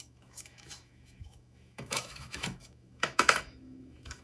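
Hands handling parts inside an open rack server: scattered light clicks, then two louder bursts of clicking and clattering about two and three and a half seconds in, over a faint steady low hum.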